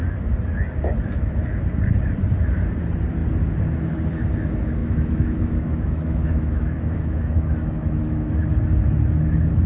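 Crickets chirping in an even pulse, about two to three chirps a second, over a steady low outdoor rumble.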